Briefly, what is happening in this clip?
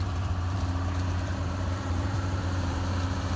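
An engine idling steadily: an even, low hum with no revving.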